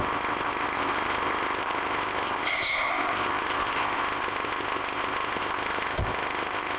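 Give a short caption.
Tractor engine running steadily, with fast, even firing pulses.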